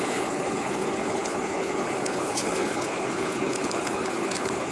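Steady cabin hum and airy rush inside a Boeing 747-400 parked at the gate, with faint scattered small clicks.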